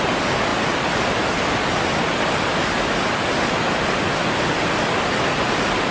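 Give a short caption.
Steady, loud rush of a waterfall close up: falling and churning white water, an even hiss across all pitches with no change in level.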